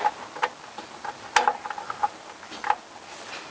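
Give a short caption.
Socket ratchet clicking in short, irregular strokes as it winds out an engine sump plug that has just been cracked loose.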